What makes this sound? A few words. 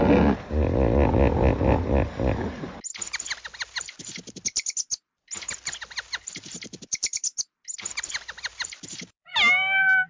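kitten, cattle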